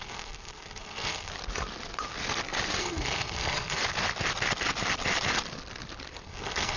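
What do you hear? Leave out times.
Wooden pestle pounding spices and shallots in a stone mortar.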